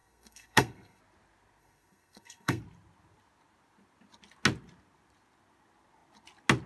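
Partly filled plastic water bottle flipped and landing on a fence top: four sharp thuds about two seconds apart.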